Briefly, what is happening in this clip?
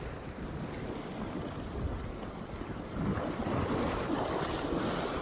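Small sea waves washing and splashing over shoreline rocks, with wind buffeting the microphone.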